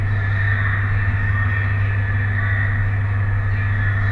Utena, Lithuania, metalic fence
contact microphones on metalic fence surrounding construction zone. almost windless evening. litle pine forest with hundreds of crows is near. on the other side - a street and it's transport drone
27 March, 18:10